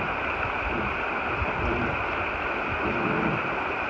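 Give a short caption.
Steady rush of river water running over a riffle.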